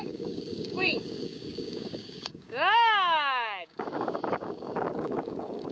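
Wind buffeting the microphone, with a loud, drawn-out call of about a second, about two and a half seconds in, that rises and then falls in pitch.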